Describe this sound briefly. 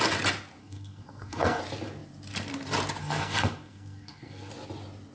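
Scissors snipping and the baking paper rustling and crinkling in irregular bursts as the paper's edges are trimmed away around a metal baking tray.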